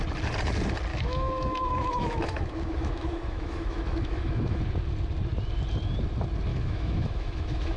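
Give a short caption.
Wind buffeting the microphone and tyres rumbling over a gravel and concrete road as a mountain bike coasts fast downhill.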